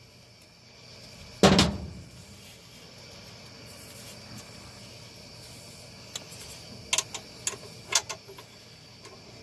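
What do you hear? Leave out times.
Hand ratchet turning out a power steering rack mounting bolt.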